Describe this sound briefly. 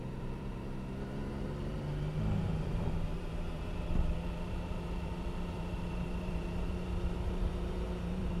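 Triumph Tiger 1050's three-cylinder engine running at a steady cruising pace, with wind rush on the microphone.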